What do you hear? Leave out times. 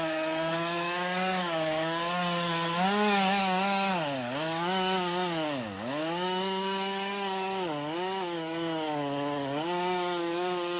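Two-stroke chainsaw running at full throttle, its pitch dipping again and again as it bogs down under load in the cut.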